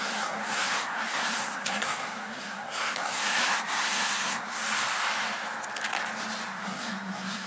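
A hand rubbing and stroking across the pile of a thick curly-pile rug: a few soft swishing strokes with some small taps, over a faint steady hum.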